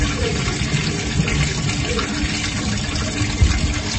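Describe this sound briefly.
A washing machine emptying: water running out in a steady rush as the machine drains.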